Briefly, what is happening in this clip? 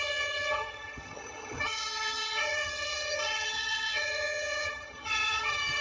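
Fire engines sounding two-tone Martinshorn sirens, the high and low notes alternating, several horns overlapping out of step as the vehicles pass one after another.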